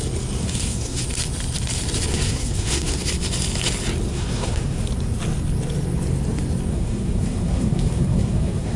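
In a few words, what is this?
ambient noise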